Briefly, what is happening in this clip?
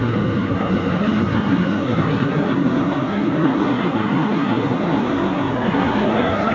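Claas Jaguar 950 forage harvester running steadily while chopping maize, with a tractor hauling the trailer alongside.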